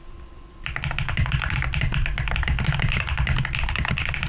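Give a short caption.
Fast, continuous typing on a custom gasket-mounted mechanical keyboard with a POM plate and lubed Blackberry Boba switches (Boba top, Cherry Hyperglide bottom, Gazzew LT stem) in a foam-dampened aluminium-and-brass case.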